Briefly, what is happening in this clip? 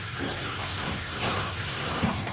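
Water running from a tap.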